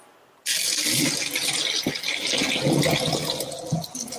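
Pasta and its hot cooking water poured from the pot into a colander in the kitchen sink: a rush of splashing water that starts about half a second in and stops near the end, with a single knock partway through.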